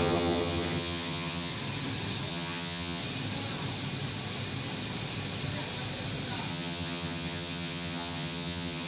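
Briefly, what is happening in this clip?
Aluminium extrusion die blasting machine running.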